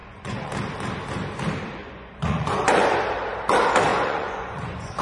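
Squash rally: a run of sharp, irregular knocks as the ball is struck by the rackets and hits the court walls.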